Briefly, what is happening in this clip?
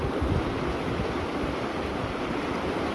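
Shallow river running fast over stones, a steady rushing of water, with one short click late on.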